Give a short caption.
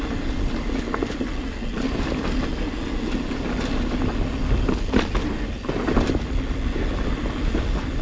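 Ibis Ripmo mountain bike descending a bumpy, loose dirt singletrack: tyres rumbling over the dirt with a steady low rush, and many quick rattles and clacks from the bike over the bumps.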